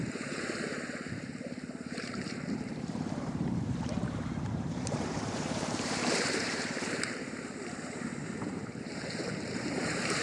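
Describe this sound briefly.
Sea waves washing against a rock-built jetty, a steady wash that surges into louder hissing swells several times, with gusty wind on the microphone.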